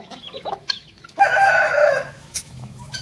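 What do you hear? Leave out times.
Chickens clucking and a rooster crowing.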